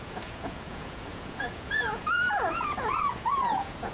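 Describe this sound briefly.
Three-week-old Samoyed puppies whimpering and squeaking in short, high, wavering cries while they nurse.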